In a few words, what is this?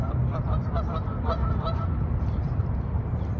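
goose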